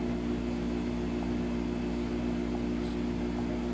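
Steady hum of a running ice cream vending machine's refrigeration machinery: a low drone with several steady tones over it, unchanging, with a few faint ticks.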